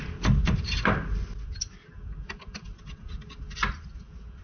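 Sharp clicks, taps and short scrapes as small metal engine parts are handled and tried in place, busiest in the first second and a half with a louder click about a second in.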